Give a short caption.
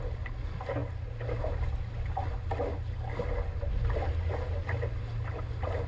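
Water rushing and slapping along the hull of a J/100 sailboat as it sails heeled over, in irregular splashes, over a steady low rumble of wind on the microphone.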